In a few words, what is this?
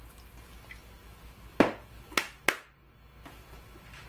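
handling noise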